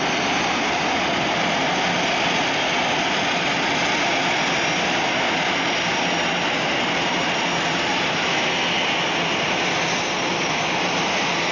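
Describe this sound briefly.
Airliner jet engines running at taxi power, a steady loud rush.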